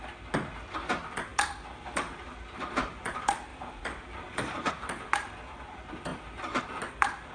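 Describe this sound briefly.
Table tennis balls fed by an iPong Pro robot in a steady drill: a rapid, even run of sharp plastic clicks as the balls bounce on the table and are struck back with a Stiga Pure Color Advance paddle.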